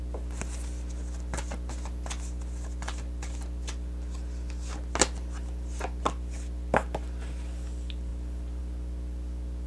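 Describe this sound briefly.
Oracle cards being handled and dealt onto a cloth-covered table: scattered light taps and snaps of card on card.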